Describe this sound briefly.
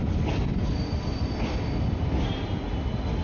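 Passenger coaches of an arriving express train rolling beneath a footbridge: a steady low rumble, scattered sharp clanks, and faint high wheel squeals as the train slows into the platform.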